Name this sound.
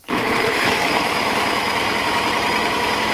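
lawn mower engine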